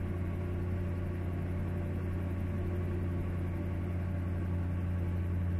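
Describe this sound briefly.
Steady, low engine drone of an aircraft, heard from inside. It holds one unchanging pitch throughout.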